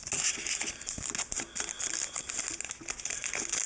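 Foil wrapper of a Pokémon booster pack crinkling and crackling in the fingers as it is worked open slowly at its sealed edge, in many small irregular crackles.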